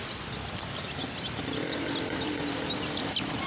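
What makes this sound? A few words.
chick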